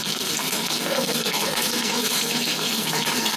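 Chana dal frying in hot oil in a steel kadai, a steady sizzle: the first stage of a tempering.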